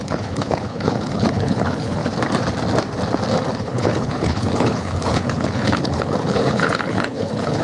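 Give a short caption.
Longboard wheels rolling fast over a rough, gritty tarmac lane: a steady rumble with many small clicks and crackles from grit and cracks under the wheels.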